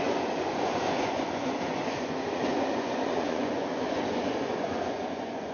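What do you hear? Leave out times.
Open-top coal wagons of a freight train rolling past, a steady noise of steel wheels on the rails.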